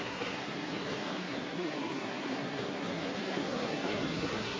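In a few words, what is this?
ocean surf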